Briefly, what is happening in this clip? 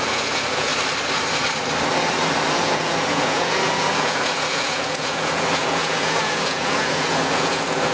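Bandit hand-fed wood chipper running at a steady speed, its engine droning evenly.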